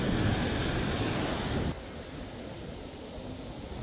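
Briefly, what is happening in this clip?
Beach surf washing, with wind buffeting the microphone.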